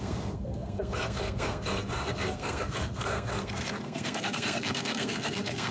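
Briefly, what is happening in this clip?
A block of frozen butter dough being grated on the coarse side of a metal grater: a run of quick, repeated scraping strokes.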